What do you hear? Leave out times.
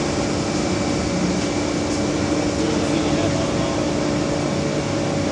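Cabin noise of an MTR M-Train running in the tunnel: a steady rumble of wheels and running gear with a steady low hum.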